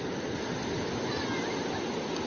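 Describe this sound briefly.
Steady rush of small waves breaking and washing up a sandy beach.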